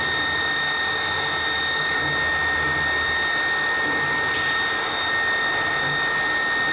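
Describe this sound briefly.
CMA Rapid coordinate drilling machine drilling a row of holes in a bar: the spindle runs with a steady high whine.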